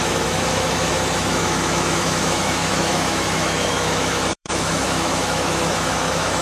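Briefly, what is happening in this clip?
Portable sawmill's engine running steadily.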